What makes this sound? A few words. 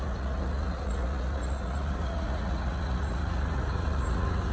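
truck engine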